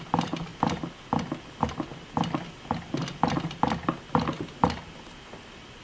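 Fingers handling a plastic toy ice cream cone and Play-Doh pieces: a run of light, irregular taps and clicks, about three or four a second, stopping near five seconds in.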